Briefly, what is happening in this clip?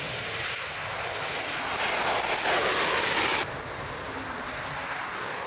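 Jet engine noise of F-35A Lightning II fighters, their single Pratt & Whitney F135 engines at high power for takeoff and climb-out, in several clips joined by abrupt cuts. The noise swells and sweeps down in pitch as each jet passes.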